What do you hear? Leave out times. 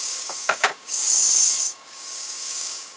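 A person breathing close to the microphone.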